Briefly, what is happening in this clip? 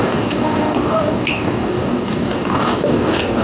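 Chewing of chewy rice cakes in spicy sauce, with wet mouth sounds. Scattered light clicks from metal chopsticks and a spoon against a metal pan, a few of them sharper.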